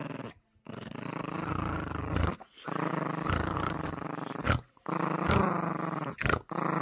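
Yorkshire terrier puppy play-growling during a tug-of-war over a plush toy: a string of long growls, each a second or two, with short breaks between.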